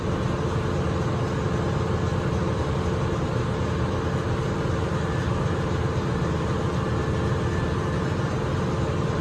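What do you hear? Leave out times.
Steady drone of ship's engine-room machinery, a constant low rumble with a steady hum over it.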